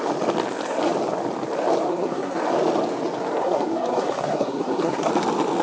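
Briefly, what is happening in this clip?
Skateboard wheels rolling steadily over rough asphalt.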